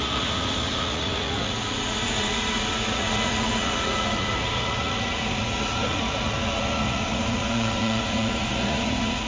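Flatbed tow truck's engine running steadily, a constant low drone with a thin whine over it; the lower part of the drone drops out near the end.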